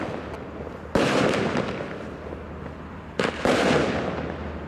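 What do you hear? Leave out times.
25-shot firework barrage cake firing shot after shot: comet-tailed shells breaking into peonies with loud reports.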